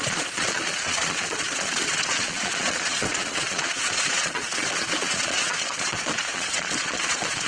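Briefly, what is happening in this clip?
Heavy hail and rain falling in the core of a supercell thunderstorm: a steady rush of rain peppered with many sharp knocks of hailstones striking.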